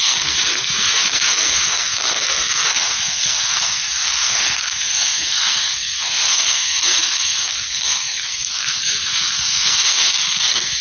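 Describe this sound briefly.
Dry, ripe wheat stalks rustling as they are cut by hand with sickles and gathered into heaps.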